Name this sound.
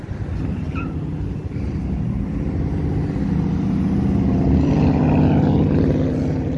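car engine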